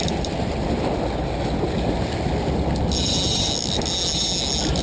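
A trolling reel's drag buzzing as a hooked king salmon pulls line off, starting about 3 seconds in and running about two seconds, over steady wind and boat noise on the open lake.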